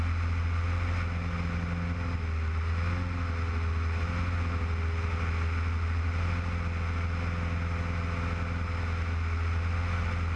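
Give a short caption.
Single-engine propeller aircraft in flight: the piston engine and propeller drone steadily with a slight waver in pitch, heard from a wing-mounted camera with the rush of airflow over it.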